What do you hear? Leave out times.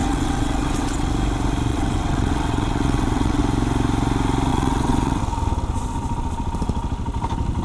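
Motorcycle engine running at low speed, heard from the rider's seat over a steady rush of road and wind noise.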